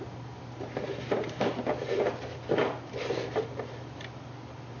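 Hollow HDPE plastic hockey helmet shells knocking and scraping against each other and the wooden workbench as they are handled. An irregular run of clatters comes about one to four seconds in.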